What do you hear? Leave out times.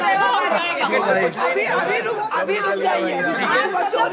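Several people talking over each other at once: lively, overlapping group chatter with no single voice standing out.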